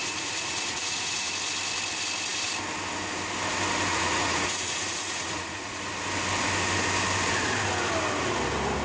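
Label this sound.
belt sander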